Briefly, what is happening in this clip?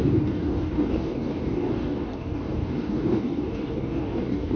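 Steady running noise heard inside a KRL Commuterline electric commuter train car while the train is moving: a continuous low rumble from the car and its wheels on the rails.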